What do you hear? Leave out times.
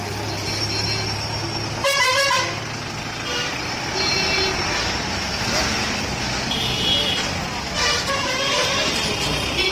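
Street traffic passing close by: a motor vehicle engine running steadily.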